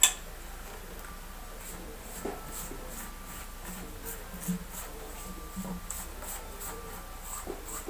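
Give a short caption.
Silicone pastry brush greasing a thin sheet of baklava dough in a metal tray: faint, repeated soft brushing strokes.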